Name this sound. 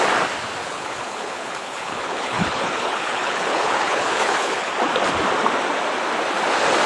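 surf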